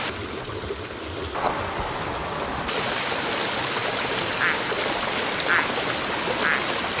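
Steady rush of a mountain stream, with a Cusuco spike-thumbed frog (Plectrohyla dasypus) calling over it: one short call about one and a half seconds in, then three more about a second apart in the second half.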